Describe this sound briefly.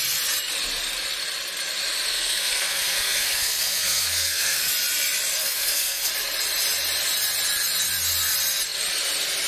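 Large angle grinder with a cutting disc running steadily while cutting into a rendered masonry wall, the disc grinding through the render.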